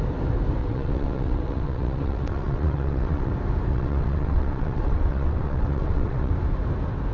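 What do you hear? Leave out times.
Car driving along a road: steady rumble of tyre and road noise with a low engine hum, and two light bumps along the way.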